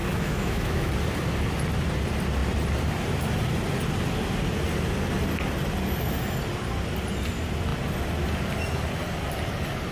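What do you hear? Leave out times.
Steady road traffic noise from passing vehicles.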